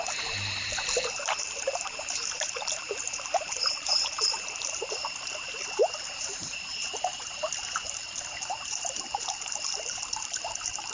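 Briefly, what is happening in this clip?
Ballpoint pen scratching across paper in many small strokes.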